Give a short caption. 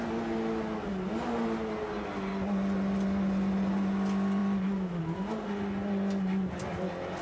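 Citroën AX GT rally car's four-cylinder engine heard from inside the cabin, run hard at high revs with the pitch climbing slowly along the straights.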